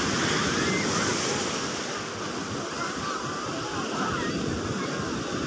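Ocean surf breaking and washing in the shallows, a steady rush of water that is loudest in the first two seconds or so and eases a little after.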